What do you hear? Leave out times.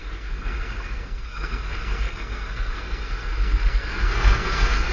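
Wind buffeting an action camera's microphone during a ski run, a heavy low rumble, mixed with the hiss and scrape of skis carving over packed, groomed snow that swells and fades with each turn.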